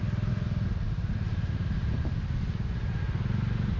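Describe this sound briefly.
Bajaj Dominar 400's single-cylinder engine and exhaust running steadily at a light cruise, heard from the rider's seat.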